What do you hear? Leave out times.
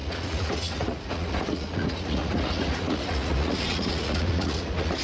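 Fals bogie hopper wagons of a freight train rolling past close by, their wheels clattering on the rails in a steady rumble dense with clicks.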